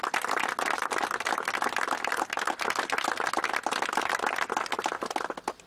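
A gathering of people applauding: dense clapping that begins right away and dies out near the end.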